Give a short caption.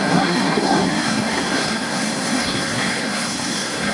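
Freight train of covered sliding-wall box wagons rolling past, the wheels rumbling and clattering over the rails.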